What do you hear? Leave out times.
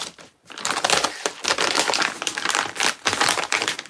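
Paper padded mailer being handled, with irregular crinkling, rustling and tearing sounds.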